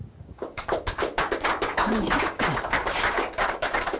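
An audience applauding: a dense patter of many hands clapping that starts about half a second in, with a few voices among it.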